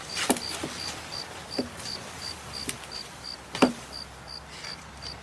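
Crickets chirping in a steady pulse, about three chirps a second, with a few scattered footsteps on hard ground; the loudest step comes about three and a half seconds in.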